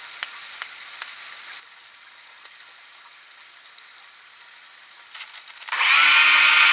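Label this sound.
RC boat motor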